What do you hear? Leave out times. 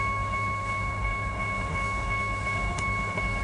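Level-crossing warning bell ringing with rapid, even strokes, each stroke ringing on into the next, warning of an approaching train.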